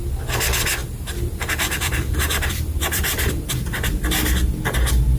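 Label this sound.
pen writing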